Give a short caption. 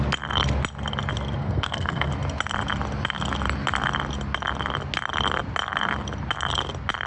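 Glass bottles clinking and knocking.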